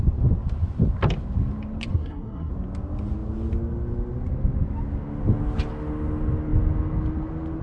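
A motor hums with a tone that slowly rises in pitch for several seconds, then stops abruptly. Underneath is a low rumble of wind on the microphone, with a few sharp clicks.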